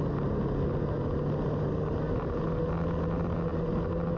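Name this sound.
race car engine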